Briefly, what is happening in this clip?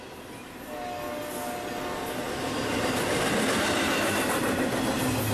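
A freight locomotive's multi-note air horn blows long blasts as the train approaches.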